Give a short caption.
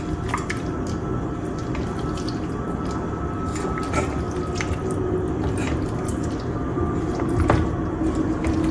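Watery sloshing with light taps from a stainless steel pot of zucchini, carrots and rice being stirred with a silicone spatula.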